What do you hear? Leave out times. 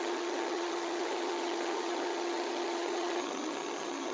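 Steady whirring hum of a stationary JNR Class 443 electric inspection car's onboard auxiliary machinery idling, with several steady whining tones over a constant rush. The mix of tones changes abruptly a few times.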